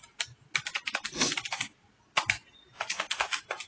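Quick runs of light clicks from calculator keys being pressed, punching in a multiplication: a dense run in the first half, a short pause, then another run near the end.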